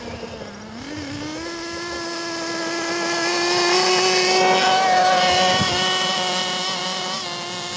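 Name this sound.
nitro RC engine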